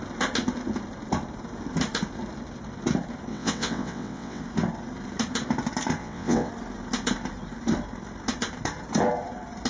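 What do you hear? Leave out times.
Bicycle drivetrain, apparently SRAM XX1, turning in a repair stand.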